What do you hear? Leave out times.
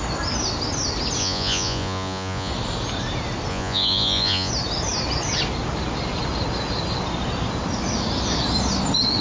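Garden songbirds singing: short, high twittering phrases and chirps come and go all through.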